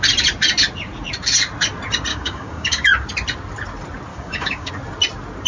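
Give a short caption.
Cockatiels chirping: a fast, irregular run of short, high chirps.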